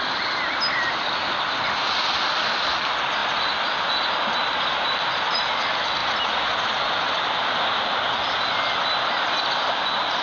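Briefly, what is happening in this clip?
Birds chirping outdoors: short high calls scattered throughout, over a faint steady background hiss.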